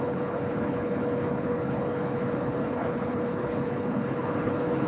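Steady machine hum with a faint constant whine and no other events.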